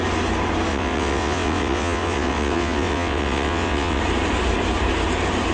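Steady low hum with even background noise, unchanging throughout and with no distinct events.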